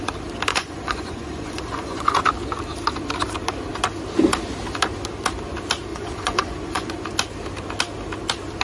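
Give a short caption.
Hard plastic toy car handled in the hands: sharp, irregular clicks and taps as its plastic doors and body are worked, over a low steady hum.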